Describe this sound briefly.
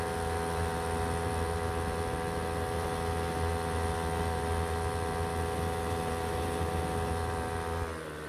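Hangkai 3.5 hp two-stroke outboard motor running steadily at a constant fast speed.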